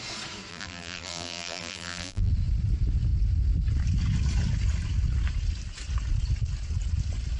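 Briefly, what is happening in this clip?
Wind buffeting the microphone.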